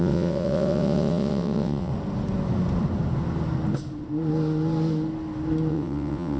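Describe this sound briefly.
Lotus Evora's 3.5-litre V6 through a Carpristo aftermarket exhaust, heard from inside the cabin as the car is driven hard on a twisty road.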